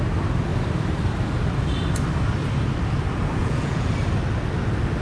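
Street traffic: a steady low rumble of passing vehicles, with a short faint high beep about two seconds in.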